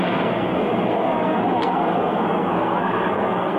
Durweston, Dorset, UK - Chinook passover from Blandford camp.
Blandford Forum, Dorset, UK, April 2012